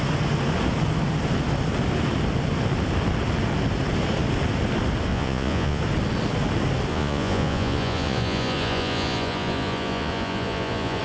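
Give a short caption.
Steady rush of wind over an FPV flying wing's onboard camera, with its motor and propeller running.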